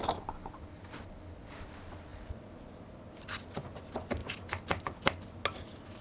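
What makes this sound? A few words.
vegetable peeler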